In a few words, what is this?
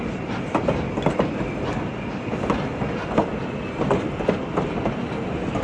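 train cars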